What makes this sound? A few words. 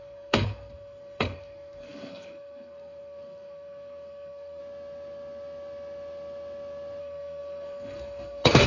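MIG welder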